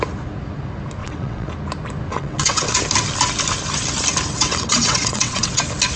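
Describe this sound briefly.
Wire whisk scraping and clicking against the sides of a stainless steel pot as thick barbecue sauce is stirred while it cooks.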